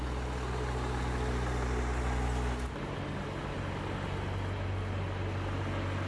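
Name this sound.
truck engine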